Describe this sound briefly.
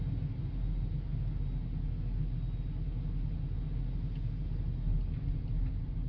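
Diesel engine of a Hyster container handler running steadily, heard from inside its cab as a continuous low rumble.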